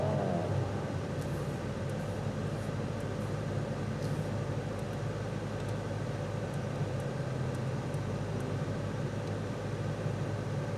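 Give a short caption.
Cabin hum of a Mercedes C 300's 2.0-litre turbocharged four-cylinder idling, steady throughout.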